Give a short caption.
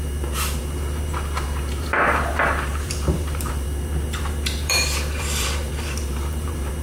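Eating ramyun noodles with chopsticks.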